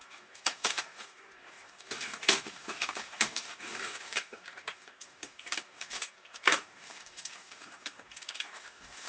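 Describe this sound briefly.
Cutter slitting the packing tape along the top of a large cardboard box, heard as an irregular run of sharp scrapes and taps.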